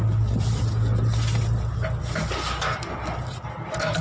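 Roofing work with corrugated metal sheets: scattered light knocks and clinks over a steady low hum that fades about halfway through.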